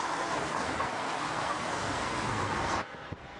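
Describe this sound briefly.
A pack of racing bicycles sweeping past.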